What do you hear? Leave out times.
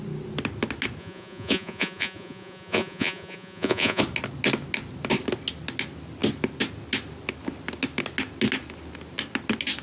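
Long fingernails tapping and scratching on a hard glossy plastic face mask: a quick, irregular patter of sharp clicks.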